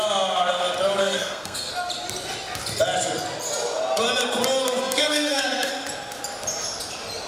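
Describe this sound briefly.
Basketball bouncing on a hardwood gym court amid steady crowd voices echoing in a large hall.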